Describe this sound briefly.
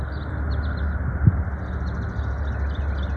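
Small birds chirping repeatedly.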